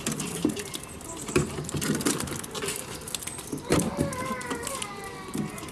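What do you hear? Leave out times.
A flock of Humboldt penguins shuffling and jostling on concrete, making a steady patter of many quick, light taps and clicks.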